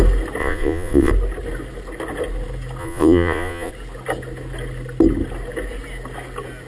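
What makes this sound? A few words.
water slapping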